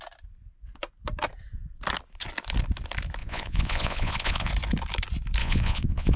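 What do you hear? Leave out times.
Crinkling of a foil food pouch and the dry food inside pouring and rattling into a camping pot, a dense crackling of many small clicks.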